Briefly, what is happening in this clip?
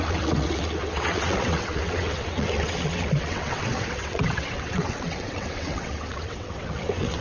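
Kayak paddles dipping and splashing over the rush of a shallow creek running across rocks, with wind on the microphone. A few sharp knocks come through now and then.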